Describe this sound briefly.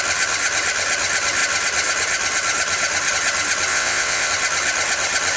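A Case Ingersoll garden tractor's twin-cylinder engine cranked over by its electric starter with the spark plug wires off, turning steadily with an even pulsing but never firing; the cranking drives the hydraulic pump to push old oil out of the Hydrive system.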